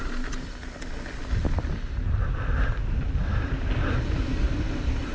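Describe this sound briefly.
Mountain bike rolling down a dirt singletrack: wind buffeting the mounted action camera's microphone and knobby tyres on packed dirt, with scattered clicks and rattles from the bike.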